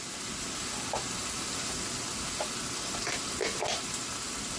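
Vegetables sautéing in a skillet, a steady sizzle, with several light clicks against the pan, most of them in the second half.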